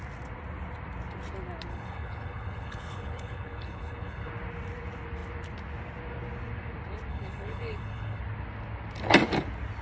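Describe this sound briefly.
Steady low outdoor background rumble of a street.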